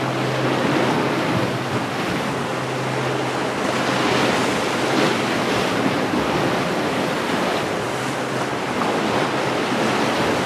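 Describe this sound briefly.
Sea surf washing on the rocks below.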